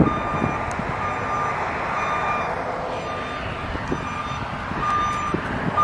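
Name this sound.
reversing alarm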